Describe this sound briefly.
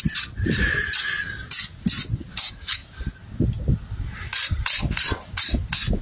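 A jointing tool and brush scraping along fresh mortar joints between stone blocks, in many short, quick strokes.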